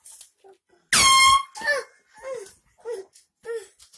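One short, very loud air horn blast lasting about half a second, about a second in. A few short vocal sounds follow.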